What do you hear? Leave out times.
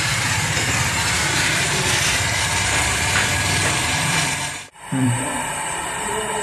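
Gas brazing torch flame hissing steadily while it heats copper tubing on a refrigerator's condenser for a brazed joint.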